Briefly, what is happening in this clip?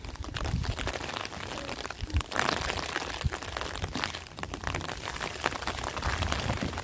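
Rustling and crinkling of a large sheet being lifted, shaken out and spread by hand, with small scuffs and crunches underfoot on gravelly ground.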